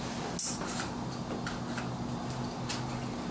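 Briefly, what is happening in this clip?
Toenail clippers snipping.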